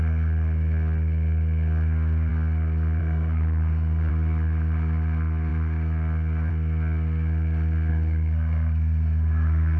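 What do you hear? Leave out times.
Electric pressure washer running, its motor and pump giving a steady low hum with a hiss of water spray from the lance as it washes a car's bodywork.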